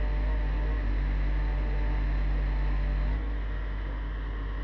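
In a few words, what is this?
crane engine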